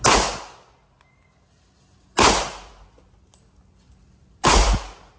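Three single shots from a Smith & Wesson M&P40c compact .40 S&W pistol, about two seconds apart, each a sharp crack with a short decaying echo.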